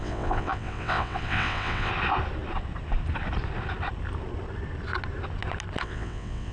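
Handling noise from a camera being moved about: scattered light knocks and clicks, then a quick run of sharp clicks about four and a half to five and a half seconds in, over a faint background hiss.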